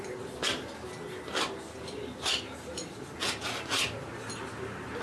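Palette knife scraping oil paint onto a stretched canvas in short strokes, about six quick scrapes roughly a second apart.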